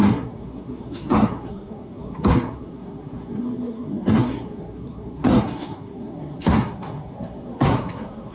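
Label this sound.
knocks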